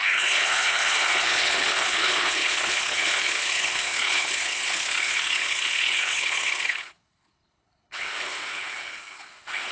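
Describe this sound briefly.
Angle grinder converted into an electric chainsaw with a bolt-on bar and chain, its motor running while the chain cuts through a tree branch. The motor's pitch repeatedly sags and recovers as the chain bites into the wood, and the sound breaks off briefly a few times.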